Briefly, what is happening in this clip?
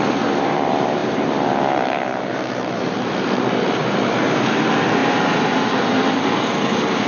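A field of 125cc winged micro sprint cars running on a dirt oval, many engine notes overlapping and sliding up and down in pitch as the cars pass.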